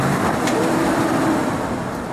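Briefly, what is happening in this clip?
Nissan Xterra's 4.0-litre V6 revving under load as the SUV is driven forward in a muddy rut.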